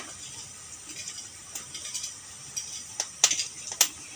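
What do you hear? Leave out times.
Cooking over an open wood fire: irregular sharp clicks and crackles over a faint hiss, as fresh taro leaves are laid by hand into a pan of coconut milk.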